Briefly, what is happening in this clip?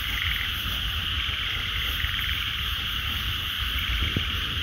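Steady high buzz of an insect chorus over a low rumble, with a couple of faint ticks.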